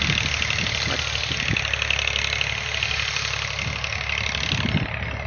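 Steady outdoor background: a constant low rumble with a broad hiss and faint distant voices, no single event standing out.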